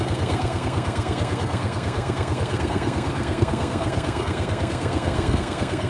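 The engine driving a sugarcane juice crusher, running steadily with a fast, even low pulse.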